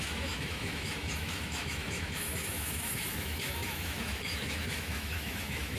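Long freight train of covered goods wagons rolling past close by: a steady low rumble with the wheels clicking and clattering over the rail joints.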